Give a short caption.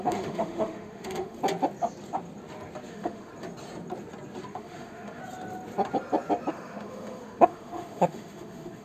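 Aseel rooster clucking.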